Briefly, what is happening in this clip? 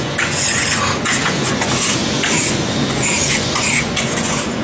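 A knife blade scraping and tapping crushed crunch-bar crumbs across a stone countertop to gather them into a pile, in short irregular strokes over a steady low hum.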